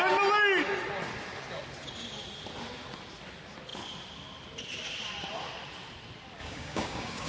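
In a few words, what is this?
tennis ball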